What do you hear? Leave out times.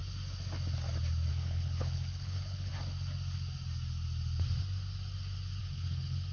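Steady, high-pitched insect chorus over a low, steady rumble.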